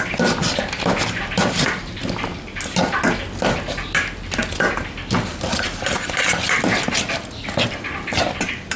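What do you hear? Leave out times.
Chicken feet deep-frying in a wok of hot oil, a dense steady sizzle, with metal tongs clacking as pieces are lifted out.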